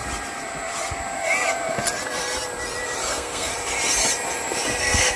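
RC model Volvo excavator working: a faint steady motor whine while the end of its arm scrapes into the soil, giving soft scratching of dirt and twigs with a few small clicks.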